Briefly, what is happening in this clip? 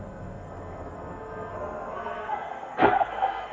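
Dashcam recordings of road crashes.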